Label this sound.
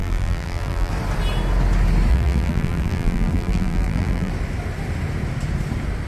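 ambient noise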